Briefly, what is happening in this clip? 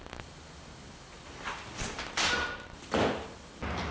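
Japanese sword test-cutting.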